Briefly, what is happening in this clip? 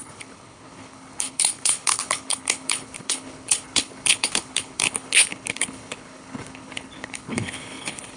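Fingers picking at and peeling back the sealed lid of a plastic dipping-sauce cup close to the microphone.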